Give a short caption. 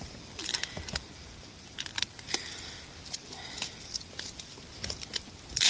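Plastic sausage wrapper being crinkled and torn open.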